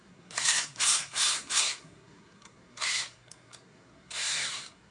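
Cordless hammer drill in drill mode, its motor run with no load in about six short trigger pulls. Each pull spins up and winds back down.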